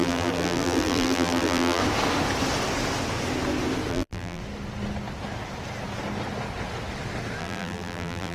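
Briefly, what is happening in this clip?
Triple outboard motors on a center-console boat running at speed, with the hiss of spray and wash off the hull.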